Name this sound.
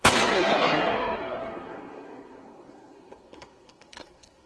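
gunshot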